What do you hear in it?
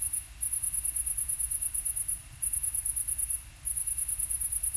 They Respond
Recorded about 10-20 Meters from sound source i guess. There are normal mid-range-crickets in there, too, but the hi-freq ones (Eneopterinae) were especially loud tonight, probably announcing an impending major sunflare.
Make sure to check out the -55cent downpitched version of this recording.
Chirp, Field-Recording, Grillen, Stereo, High-Frequency, 2021, Crickets, Grille, Atmosphere, Data-Sequence, Zirpen, Hi-Res, Sunflare, Alien, Signal, Germany